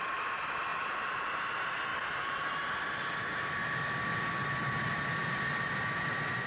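Pratt & Whitney turbojet engine of the Boeing 367-80 (Dash 80) running steadily: a loud rushing noise with a high, steady whine, fading away at the end.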